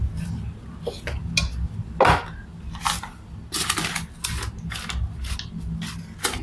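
Hands handling bread dough and crinkling a paper butter wrapper while pulling butter off it into the bowl: scattered rustles and crackles, with one sharp knock about two seconds in.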